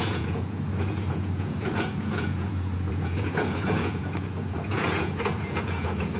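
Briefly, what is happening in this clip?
LiuGong 922D tracked excavator's diesel engine running steadily under load as it digs, with several spells of louder clatter and scraping from the machine and its bucket working the soil.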